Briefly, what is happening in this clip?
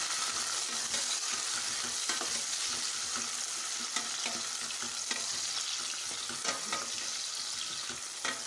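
Freshly added tomatoes sizzling in hot oil with shallots, garlic and green chillies in a stainless steel pot, stirred with a wooden spatula that knocks against the pot now and then.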